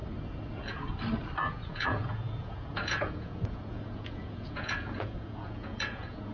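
Light, sharp clicks at irregular intervals, about one a second, over a low steady hum.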